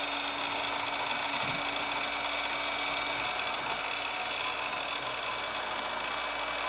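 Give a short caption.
Power circular saw ripping a sheet of plywood in two cuts.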